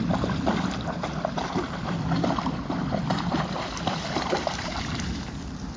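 A dog splashing as it wades and bounds through a shallow river, many quick irregular splashes over the steady run of the stream.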